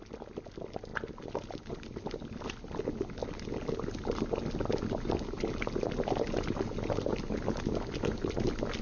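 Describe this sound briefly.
Liquid boiling, a dense run of small bubbling pops.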